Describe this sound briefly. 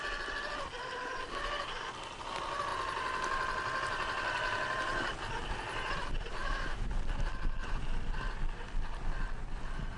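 Electric whine of an RC rock crawler's sensored brushless motor and geared drivetrain as it crawls over wet rock.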